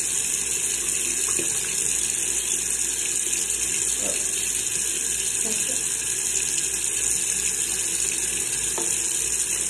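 Bathroom faucet running steadily into the sink, with a few faint light knocks.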